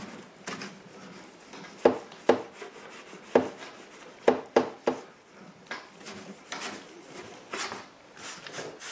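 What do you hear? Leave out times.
Detailing clay rubbed back and forth in straight strokes over wet car paint lubricated with quick-detailer spray, a repeated rasping scrape. The gritty drag comes from bonded tar spots and deposits still stuck in the paint that the clay is pulling out.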